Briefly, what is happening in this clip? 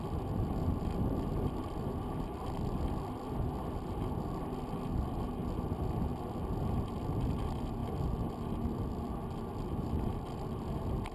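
Mountain bike rolling along a paved trail: steady, muffled wind and tyre-and-road rumble picked up by a handlebar-mounted action camera, with a few faint rattling clicks.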